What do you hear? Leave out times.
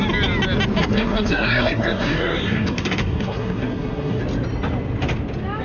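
San Francisco cable car riding along its tracks.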